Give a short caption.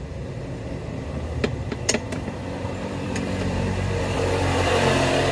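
Car driving, heard from inside the cabin.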